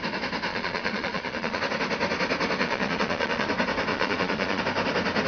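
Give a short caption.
Heritage railway train approaching along the line, its running noise growing steadily louder.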